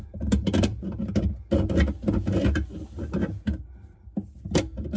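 Metal wrench clicking, knocking and scraping on a faucet mounting nut under a sink as it is worked back and forth to loosen the nut.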